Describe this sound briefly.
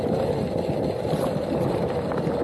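Onewheel's hub motor whining at a steady, slightly wavering pitch while it rides over rough trail, with a rumble from the ground and occasional sharp knocks from bumps.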